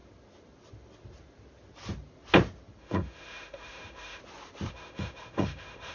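A painting tool dragged and rubbed across a large stretched canvas, laying on paint: about six short scraping strokes, the loudest about two and a half seconds in, with steadier rubbing between them.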